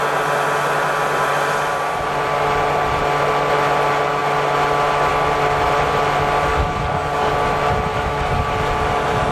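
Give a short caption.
JR Hokkaido 711 series AC electric multiple unit pulling out of the station: a steady electric hum and whine from its equipment.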